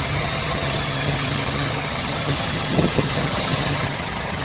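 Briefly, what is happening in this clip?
Scania G490 truck's 13-litre inline-six diesel running steadily, with a faint steady whine, while working the Joab hooklift.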